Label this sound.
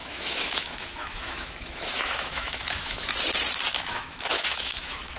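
footsteps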